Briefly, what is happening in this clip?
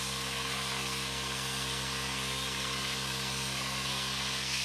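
Hypertherm Powermax 30 Air plasma cutter cutting steel plate: the loud steady hiss of the air-plasma arc over the steady hum of the machine's built-in air compressor.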